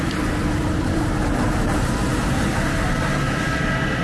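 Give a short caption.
Steady rumble and hum of a motor vehicle's engine running. It swells slightly mid-way.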